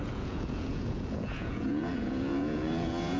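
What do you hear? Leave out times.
Yamaha YZ250's single-cylinder two-stroke engine running under load on a motocross track, its note rising and falling several times as the throttle is worked.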